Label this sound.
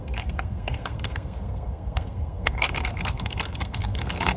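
handling noise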